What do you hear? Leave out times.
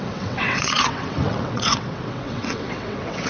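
Raw cucumber bitten and chewed close to a binaural dummy-head microphone: crisp crunches over soft chewing.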